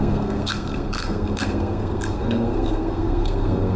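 Crisp, hollow fried puri (phuchka) shells cracking as they are punched open with fingers and bitten into. There are about six short, sharp crackles spread over four seconds, over a steady low hum.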